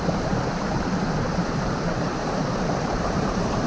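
Shallow rocky mountain creek flowing over stones and small cascades: a steady, even rush of water close by.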